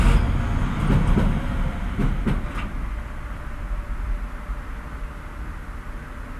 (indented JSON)
{
  "title": "cologne, south suedbrücke, trainan - cologne, sued, suedbrücke, zug fährt auf und hält an",
  "date": "2008-05-21 16:18:00",
  "description": "project: social ambiences/ listen to the people - in & outdoor nearfield recordings",
  "latitude": "50.92",
  "longitude": "6.97",
  "altitude": "43",
  "timezone": "Europe/Berlin"
}